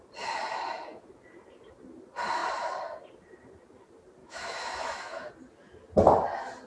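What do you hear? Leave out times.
A woman breathing hard through dumbbell skull crushers.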